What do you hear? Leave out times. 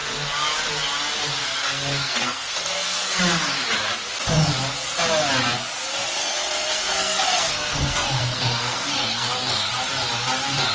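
Electric angle grinder fitted with a sanding pad, running against wooden floorboards: a steady motor whine whose pitch wavers up and down as the pad is worked across the boards, over a scrubbing hiss, with a few sharp knocks.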